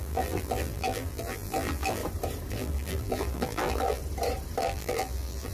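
Metal spoon stirring and scraping food in a frying pan, with irregular clinks against the pan and a light sizzle of frying. A low steady hum runs underneath.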